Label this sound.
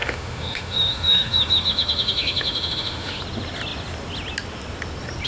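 bird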